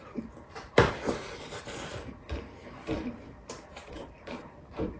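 Close-up eating sounds: chewing and lip smacks while fingers gather rice and stew on a ceramic plate, with small irregular clicks and scrapes. A single sharp knock about a second in stands out as the loudest sound.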